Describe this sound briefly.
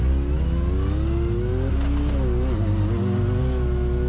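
Yamaha YXZ 1000R side-by-side running its swapped-in 1050 Yamaha Viper snowmobile engine, a three-cylinder four-stroke, under throttle on a trail.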